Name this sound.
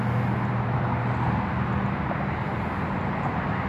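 road traffic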